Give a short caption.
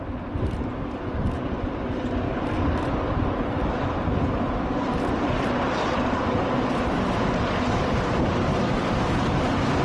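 Three EMD GP38-2 diesel locomotives, each with a 16-cylinder two-stroke 645 engine, barking under power as they approach and grow louder.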